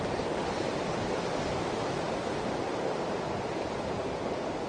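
Steady rushing of a river's current flowing past the bank.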